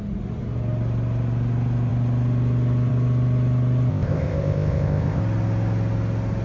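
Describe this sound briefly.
A Dodge Viper 8.3-litre V10, heard from inside the cabin, pulling through the gears.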